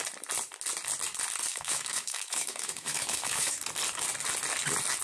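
Blind-bag toy packet crinkling and rustling without a break as it is handled and opened.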